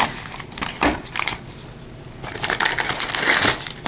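Brown packing paper crinkling and tearing as it is pulled off a stack of silver rounds in plastic holders. There is a sharp click about a second in, and a denser run of crinkling near the end.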